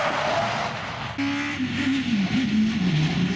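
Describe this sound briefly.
Rally cars passing at speed one after another, engines revving hard, the pitch climbing and dropping sharply with each gear change and lift off the throttle. The sound changes abruptly several times as one car gives way to the next.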